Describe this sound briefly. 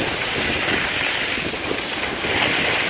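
Skis scraping and hissing over packed snow, swelling and easing with each turn, with wind rushing across the microphone.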